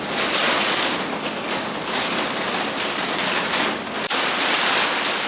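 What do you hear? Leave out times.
Plastic wrapping on a foam mattress crinkling and rustling as it is cut and pulled off: several short bursts.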